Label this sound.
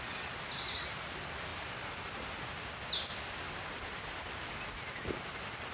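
songbird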